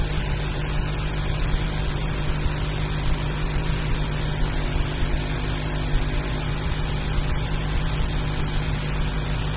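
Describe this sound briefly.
Steady hiss with a low hum under it, unchanging throughout, with no speech or distinct events. It is the noise floor of an old black-and-white film soundtrack.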